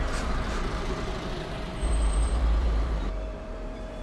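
PostAuto bus running with a loud, deep rumble that swells about two seconds in, with a brief hiss of air about half a second in.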